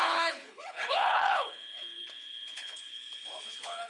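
Young people's voices calling out at the end of a robot match's countdown, with a loud shout about a second in, followed by a steady high-pitched tone that holds for about three seconds.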